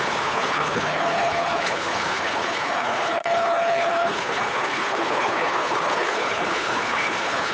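Steady distant traffic and town noise. A steady whine comes in a little under a second in, with a higher one joining it, and both stop together about four seconds in.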